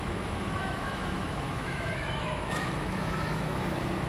Sec., Beitou Rd., 北投區, Taipei City - Train travel through
Train travel through
Zoom H2n MS+XY